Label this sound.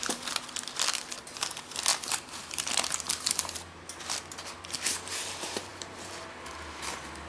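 parchment paper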